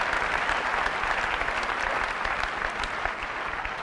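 Large audience applauding, the clapping starting to die away near the end.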